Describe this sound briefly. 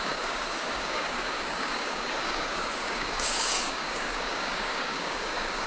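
Steady rushing of a trout stream's flowing water.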